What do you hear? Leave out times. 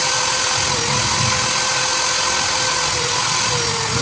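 Electric drill running steadily at speed, spinning a piece of sandal foam that is being sanded into a fishing float against sandpaper on a PVC pipe.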